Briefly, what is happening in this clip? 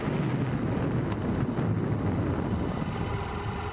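BMW F800GS motorcycle's parallel-twin engine running under wind noise on the bike-mounted camera's microphone. The engine settles to a steady, even note as the bike slows toward a junction.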